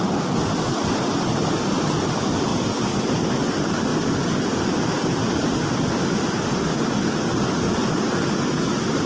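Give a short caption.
Fast-flowing stream water rushing and churning over the rocks: a steady, unbroken noise.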